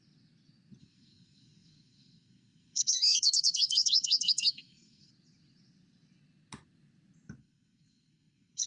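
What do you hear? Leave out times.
Recording of an American goldfinch singing: rapid, high twittering.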